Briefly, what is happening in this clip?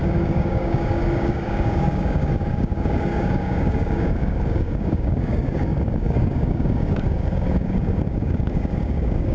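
Motorcycle riding along at road speed.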